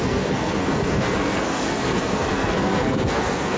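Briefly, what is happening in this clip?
Strong, gusty wind buffeting the microphone: the inflow wind rushing into a supercell thunderstorm, which the uploader estimates at 50 to 60 mph. It swells in gusts.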